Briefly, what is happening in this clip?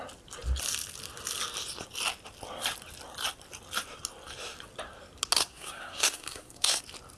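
Close-miked eating: repeated crunching bites into crispy Honey Combo fried chicken and chewing of tteokbokki, in irregular crunches.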